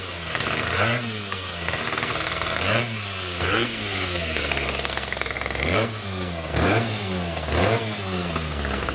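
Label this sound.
scooter engine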